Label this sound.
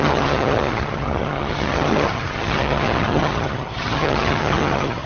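lake waves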